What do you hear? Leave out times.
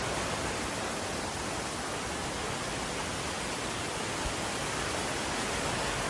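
Shallow stream rushing over rocks in small waterfalls, with the microphone right at the water, giving a loud, steady rush of white water.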